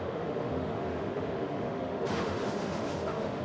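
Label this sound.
charcoal forge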